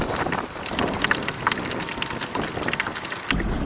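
Small water splashes and ticks around a kayak, with light wind on the microphone. About three and a half seconds in, a steadier wind rumble comes in.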